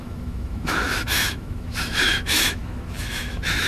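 A young man's gasping breaths: three pairs of short, sharp intakes as he chokes up on the verge of crying.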